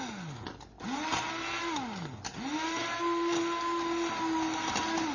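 Hand-held immersion blender running in hot cherry jam in short pulses: it spins down about half a second in, runs again briefly around the one-second mark, then runs for nearly three more seconds before spinning down near the end, its motor tone falling in pitch each time it stops. It is breaking up the chunks of cherry left in the jam, only lightly so the jam stays chunky.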